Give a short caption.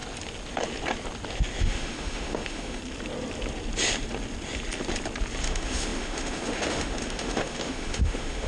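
Mountain bike rolling downhill over a stony dirt singletrack: tyres crunching and pattering over loose gravel with the bike rattling, and a few sharp knocks as it hits rocks.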